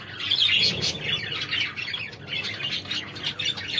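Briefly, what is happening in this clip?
A flock of budgerigars chattering and chirping continuously, many birds calling over one another.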